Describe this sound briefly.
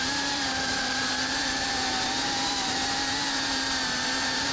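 FPV quadcopter's brushless motors and propellers buzzing loudly in flight, heard from the drone's own onboard camera.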